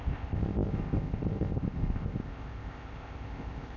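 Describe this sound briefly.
Motorcycle running at riding speed, with wind buffeting the microphone in uneven gusts.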